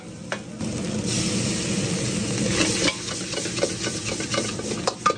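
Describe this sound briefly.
Metal ladle scraping and clanking against a wok as fried rice is stir-fried over a high flame, with sizzling.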